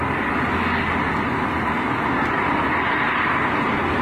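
Steady background hiss with a low rumble underneath and no distinct events, swelling slightly about three seconds in.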